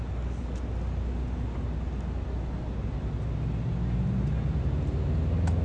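City street traffic rumbling, with a heavy vehicle's engine drone growing louder in the second half.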